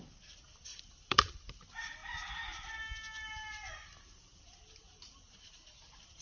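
A rooster crowing once, one long call of about two seconds that drops in pitch at the end. Just before it comes a sharp knock.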